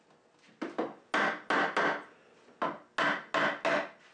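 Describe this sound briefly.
Wooden knocks as the teak-veneered desk's parts are fitted and tapped together with a hammer.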